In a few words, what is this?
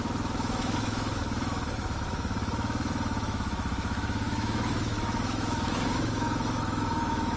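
vehicle engine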